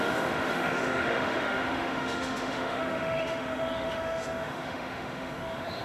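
A passing Amtrak electric train receding, its steady rail noise fading away over several seconds. A few faint, short, high chirps sound partway through.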